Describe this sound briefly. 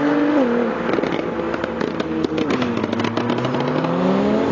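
Modified tuner cars revving and accelerating away one after another, their engine notes climbing and dropping with each gear change.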